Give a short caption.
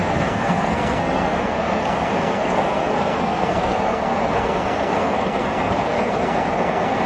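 Container freight train running through the station.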